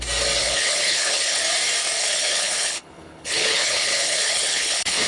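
Jamieson hollowing rig's cutter scraping out the inside of a spinning oak bowl on a wood lathe: a steady hiss of wood being cut. It breaks off briefly about two and a half seconds in.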